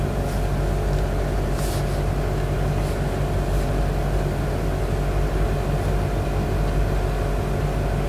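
Steady low mechanical hum with an even hiss, as from a fan or appliance running in the room. A few faint brief rustles come in the first half.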